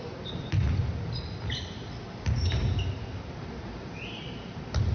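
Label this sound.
volleyball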